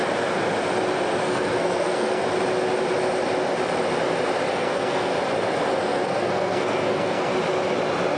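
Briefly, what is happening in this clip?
Boeing 747-400 freighter's four jet engines running at taxi power as the jumbo rolls past.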